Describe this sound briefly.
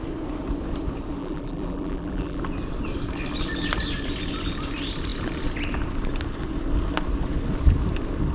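Mountain bike riding over a bumpy dirt trail: tyres rumbling on the ground, with irregular thumps and rattles as it hits bumps.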